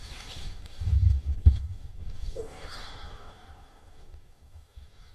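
A man breathing and sighing on waking, with a pitched, gliding breath sound in the middle, over a loud low rumble that comes and goes and one sharp click.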